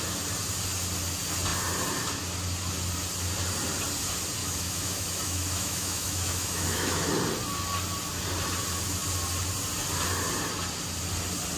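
Steady low hum of the Liberty Belle's machinery as the steam-powered sternwheel riverboat cruises under way.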